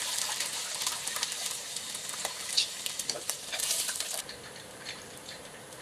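Chicken breast pieces sizzling and crackling as they deep-fry in a shallow pan of hot oil, with a few sharp clicks. The sizzle thins out about four seconds in as the last pieces are lifted from the oil.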